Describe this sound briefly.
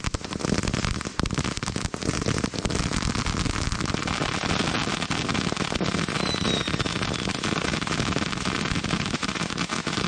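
Ground fountain firework spraying sparks.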